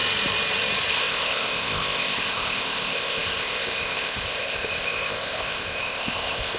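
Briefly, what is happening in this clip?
Cordless drill motor driving a small go-kart: a steady high electric whine.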